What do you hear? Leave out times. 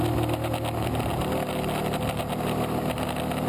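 Ducati 848 Evo's L-twin engine from on board at track speed.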